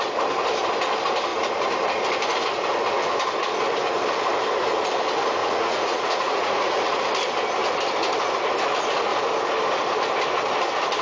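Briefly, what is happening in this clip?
St. Louis Car Company R42 subway car running on elevated track.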